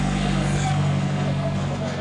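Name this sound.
vehicle engine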